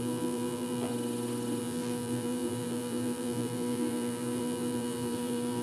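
Electric potter's wheel motor running at a steady speed with a constant hum, with a few faint ticks.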